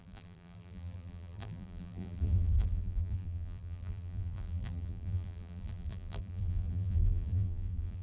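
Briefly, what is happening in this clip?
Rain drumming on a Jeep's roof and windows, heard from inside as scattered sharp ticks.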